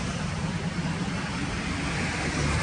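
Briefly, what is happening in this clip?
Road traffic noise: a steady low rumble.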